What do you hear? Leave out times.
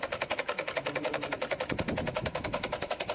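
Battery-powered toy fish-tail boat running in water.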